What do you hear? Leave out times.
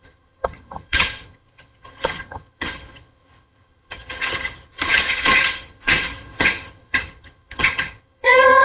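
GB Pockit lightweight stroller being unfolded by hand: a run of sharp clicks, snaps and knocks from its folding frame and wheels.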